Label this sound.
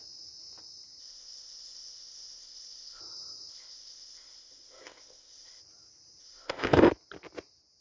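insects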